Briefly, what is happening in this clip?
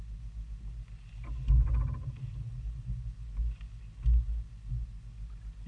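Steady low hum of the boat carried through the hull into the camera mount.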